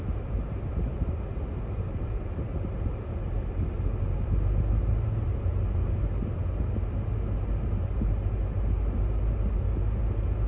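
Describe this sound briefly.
Car driving steadily along a road, a constant deep rumble of engine and tyre noise heard from inside the cabin.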